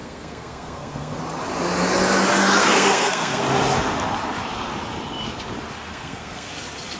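Audi A1 hatchback's engine accelerating through a slalom of plastic barriers: the engine note rises and grows loudest about one and a half to three and a half seconds in, then drops to a lower pitch and eases off, with tyre and road noise underneath.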